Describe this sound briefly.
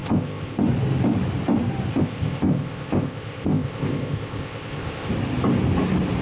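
A meat cleaver chops through bone-in mutton on a wooden log chopping block.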